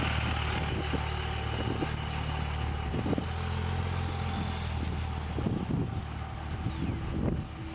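Pickup truck engine idling: a steady low hum that drops away about five and a half seconds in, with a few short knocks along the way. A single steady higher tone carries on near the end.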